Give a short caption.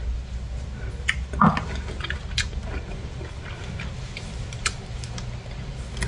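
Close-up chewing and wet mouth sounds of a person eating fresh cherries.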